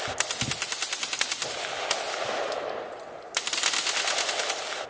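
Long bursts of rapid automatic gunfire, about ten shots a second, with a brief break about four and a half seconds in.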